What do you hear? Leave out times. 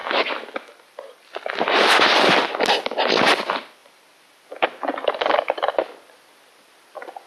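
Fabric rustling and handling noise as a device is moved about among blankets, in irregular bursts with a few sharp clicks and short pauses between.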